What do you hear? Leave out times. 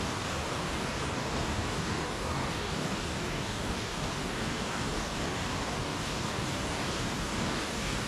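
Waterfall rushing steadily, a loud, even sound of falling water.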